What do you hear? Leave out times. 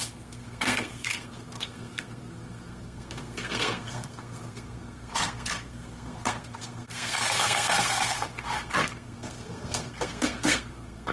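A picture frame being handled: sharp clicks and taps from the small metal turn clips and the hardboard backing.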